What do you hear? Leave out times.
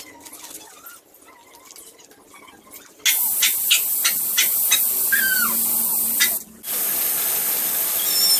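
Aerosol spray paint can spraying silver paint onto a motorcycle engine casing.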